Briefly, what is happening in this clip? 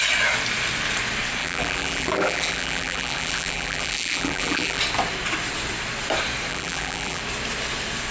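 Marinated beef frying in oil and garlic in a cast-iron skillet.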